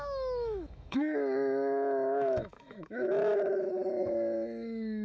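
A voice screaming in long, drawn-out cries: one falling off about a second in, then two held screams, the last one wavering, about three seconds long and sliding down in pitch at the end.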